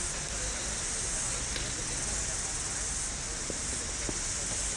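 Steady high-pitched insect buzzing over low outdoor rumble, with a single sharp knock about four and a half seconds in.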